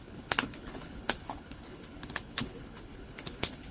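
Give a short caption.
Water splashing and trickling in short spells, with scattered clinks and knocks.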